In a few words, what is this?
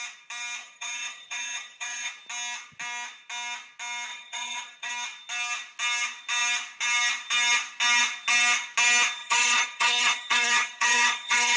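fire alarm horn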